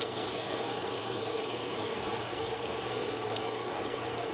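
Butter sizzling as it is spooned into a hot nonstick pan, starting with a light spoon click, over the steady hum of an induction cooktop.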